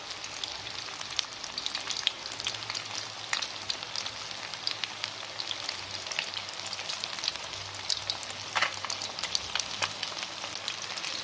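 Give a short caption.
Breaded fish pieces deep-frying in hot oil in a pan: a steady sizzle crowded with sharp crackles and pops.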